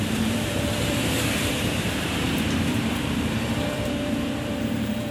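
Rain falling on a city street with traffic going by, tyres hissing on the wet road; the hiss swells about one and a half seconds in as a car passes. A steady low hum runs underneath.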